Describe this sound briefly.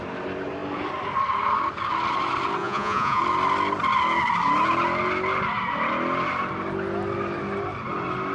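A car drifting in tight circles: its engine revs up again and again in quick surges while the spinning tyres squeal.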